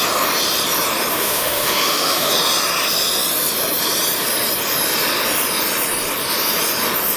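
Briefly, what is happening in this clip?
Oxyfuel torch flame running with a steady, even hiss while brazing rod is fed into a crack in a cast iron pump housing.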